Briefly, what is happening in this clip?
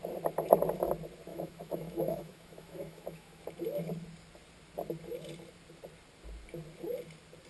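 Mechanical rope ascenders and climbing rope in a frog walker ascent.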